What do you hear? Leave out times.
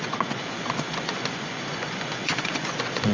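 Sparse computer keyboard key presses: faint scattered clicks.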